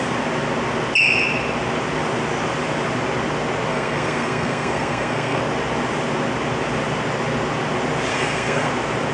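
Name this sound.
cable machine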